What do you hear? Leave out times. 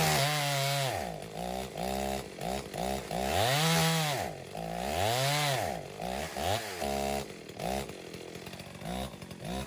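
Ported Dolmar 116si two-stroke chainsaw with a 25-inch bar cutting a large log.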